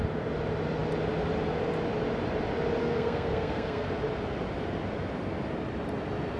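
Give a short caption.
Boeing 737 MAX 8's CFM LEAP-1B turbofan engines running at low taxi thrust as the jet rolls slowly along the runway: a steady whine over a rushing noise.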